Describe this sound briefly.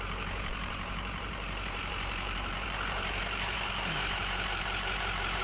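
Ford 6.0L Power Stroke V8 turbodiesel idling steadily, heard close up in the engine bay.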